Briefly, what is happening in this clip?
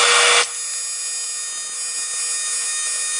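AC TIG welding arc on aluminium plate, fed by a PrimeWeld TIG 325X, buzzing steadily as a bead is laid. The arc's sound changes abruptly several times between a harsher hiss and a cleaner, higher buzz.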